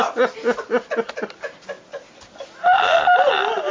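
Laughter in short rhythmic pulses, then a long, wavering, high-pitched call about two and a half seconds in, which could be a person or a bird.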